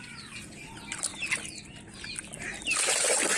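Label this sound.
water splashing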